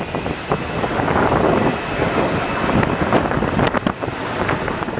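Airbus A321's jet engines running at taxi thrust as a steady rushing noise, broken by irregular crackles and thumps of wind on the microphone.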